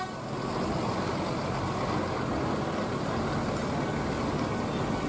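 A bus horn sounds for about the first half-second. Then comes a steady, loud run of tour-bus engines and road traffic.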